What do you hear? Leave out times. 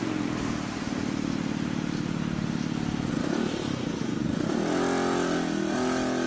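Suzuki Katana GSX1100S air-cooled inline four idling through a hand-bent steel 4-into-1 exhaust with a straight-through aluminium silencer.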